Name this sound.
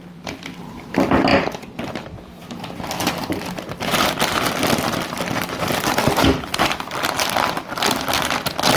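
plastic bag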